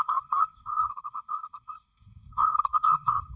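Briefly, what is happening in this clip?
Zebra doves (perkutut) cooing: a dozen or so phrases of quick, rhythmic staccato notes, separated by short pauses. A low rumble sits under a few of the loudest phrases.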